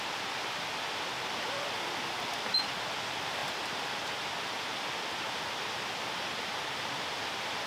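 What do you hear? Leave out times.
Steady rushing of running water throughout.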